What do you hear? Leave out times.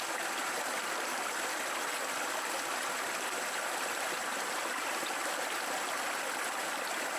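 Mountain river flowing steadily over rocks and small cascades: a continuous, even rush of water.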